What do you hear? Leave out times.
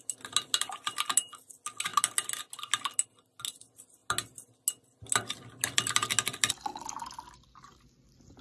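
Kitchen clatter: dishes and metal utensils clinking and knocking many times.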